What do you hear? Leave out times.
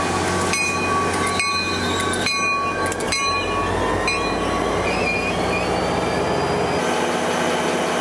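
NJ Transit GP40PH-2 diesel locomotive at a station.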